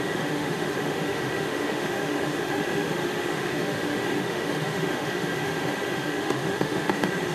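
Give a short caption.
Sauce simmering in a nonstick pan on an induction hob: a steady hiss with a steady hum from the hob.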